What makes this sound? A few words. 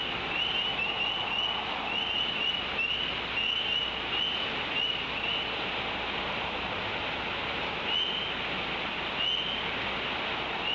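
eagle wings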